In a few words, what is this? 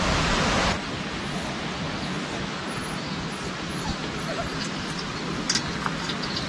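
pouring water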